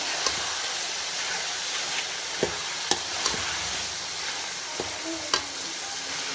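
Chicken pieces sizzling as they fry in oil in a pan, stirred with a metal slotted spatula that clicks and scrapes against the pan now and then.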